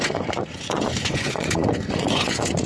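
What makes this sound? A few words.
wind noise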